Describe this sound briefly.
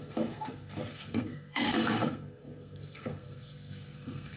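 Metal spatula scraping and clanking against a metal wok as a water spinach stir-fry is tossed. The strokes are irregular.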